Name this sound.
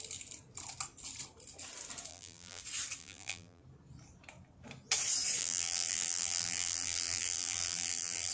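toy motor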